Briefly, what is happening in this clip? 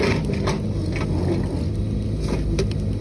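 Mini excavator's diesel engine running steadily, with scattered metallic clanks and knocks from the working machine.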